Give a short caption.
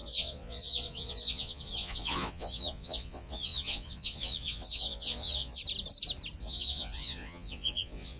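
A brood of young chicks peeping constantly while they peck at feed: many overlapping short, high, falling peeps.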